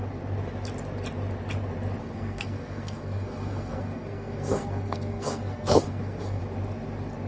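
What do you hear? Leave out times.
A person eating with chopsticks from a bowl, chewing and slurping food.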